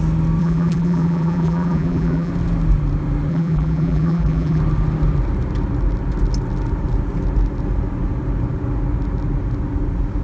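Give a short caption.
Car cabin noise while driving: steady low road and engine rumble.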